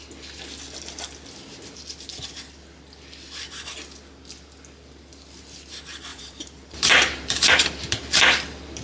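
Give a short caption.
Kitchen food-prep sounds: soft rubbing and handling noises, with a stretch of scraping early on.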